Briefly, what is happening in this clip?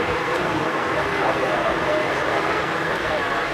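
Indistinct voices of people talking, over a steady hum from idling emergency vehicles.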